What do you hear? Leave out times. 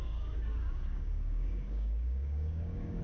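A car driving along a highway: a steady low engine and road rumble.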